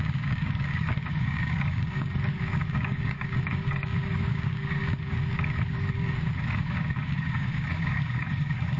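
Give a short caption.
Škoda ČSD class 475.1 steam locomotive running at about 100 km/h, heard close to its driving wheels and side rods: a steady, loud rush of running gear and rail noise, with wind buffeting the microphone.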